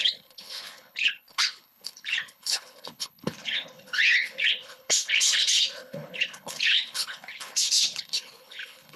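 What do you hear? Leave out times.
Budgerigars chirping and chattering in short, high bursts with pauses between.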